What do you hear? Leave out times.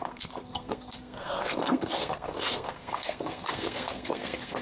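Close-miked eating: wet chewing and biting of a spicy-oil-soaked octopus and seafood skewers, many small sticky mouth clicks with a few louder bites or slurps.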